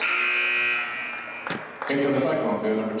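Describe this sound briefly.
Basketball bouncing on a hardwood gym floor during play, with players and spectators calling out, all echoing in a large gymnasium.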